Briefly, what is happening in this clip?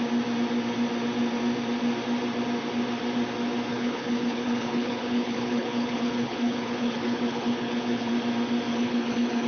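A steady machine hum, one constant low tone with its overtones over a hiss, unchanging throughout.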